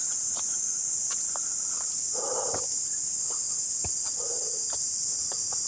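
Steady high-pitched chorus of insects in the trees. A short lower call sounds twice, about two and a half and four and a half seconds in, and light crackles of footsteps on dry leaf litter come and go.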